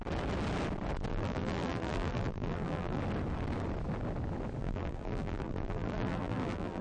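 Loud, steady wind buffeting the microphone over the wash of breaking surf.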